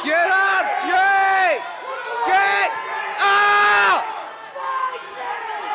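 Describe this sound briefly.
Spectators and coaches in a gymnasium shouting over one another, many voices yelling at once throughout.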